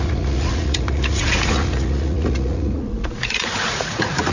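Volkswagen 2.0 TDI four-cylinder diesel engine idling with a steady low hum, then switching off about three seconds in. A few clicks and a knock follow near the end.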